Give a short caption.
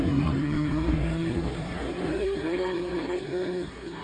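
KTM RC 200's single-cylinder engine revving out flat in first gear.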